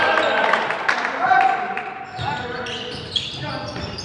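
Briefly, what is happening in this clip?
A basketball bouncing on a hardwood gym floor and sneakers squeaking in short, high squeals as players cut and stop, with players' voices calling out.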